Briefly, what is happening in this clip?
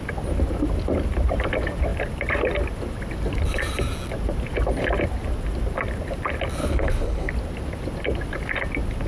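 Water slapping and splashing against a kayak hull in wind.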